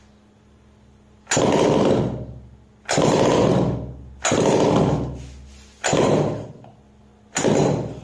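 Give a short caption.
A 49cc two-stroke mini dirt bike engine being pull-started.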